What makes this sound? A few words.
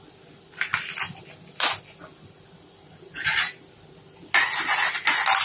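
spoon in pan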